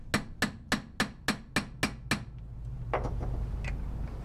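Socket ratchet clicking in an even rhythm, about three to four clicks a second, as it turns the centre bolt of a hub-seal installer tool that presses a new cassette seal into a Unimog U3000's front hub. The clicking stops about two and a half seconds in, followed by a couple of fainter metal knocks.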